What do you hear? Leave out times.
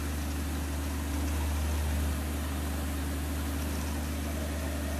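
Clark MH0003 in-seam hydraulic long hole drill rig running while it rotates and feeds a drill rod into a block.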